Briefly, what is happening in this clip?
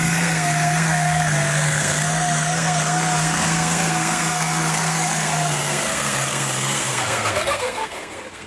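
International pulling tractor's 466 diesel engine under full load pulling a sled.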